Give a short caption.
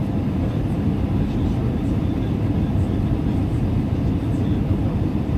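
Steady cabin noise of an airliner descending on approach: engine and airflow noise heard from inside the cabin as an even low rumble.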